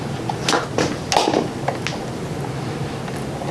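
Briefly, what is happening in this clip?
Scattered metallic clicks and clinks of a socket and extension on the connecting rod cap fasteners of an LS 5.3L engine.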